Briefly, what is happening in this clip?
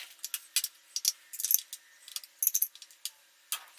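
Ratchet wrench clicking in quick bursts on a socket extension, unbolting a throttle body, with scattered clinks of metal tools.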